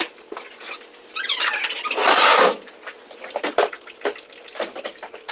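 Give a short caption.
Small scattered clicks, taps and rustles of plastic Schleich toy horse figures and their tack being handled.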